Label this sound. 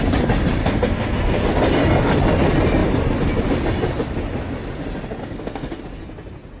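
clatter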